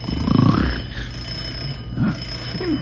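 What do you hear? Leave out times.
Telephone bell ringing in bursts.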